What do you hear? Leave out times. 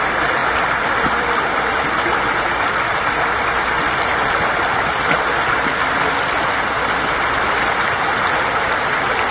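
A river flowing: a steady, even rush of moving water.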